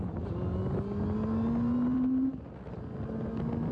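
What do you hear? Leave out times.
Motorcycle engine pulling away and accelerating through the gears.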